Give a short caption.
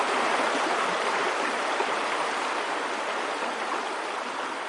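A steady rushing noise, with no tones in it, that slowly fades out.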